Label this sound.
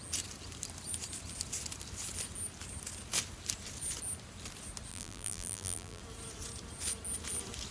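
branches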